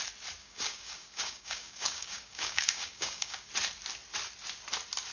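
Footsteps crunching through dry fallen leaves at an even walking pace, about two steps a second, each step a crackling rustle.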